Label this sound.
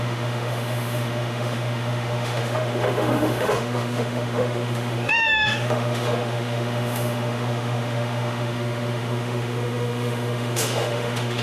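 cat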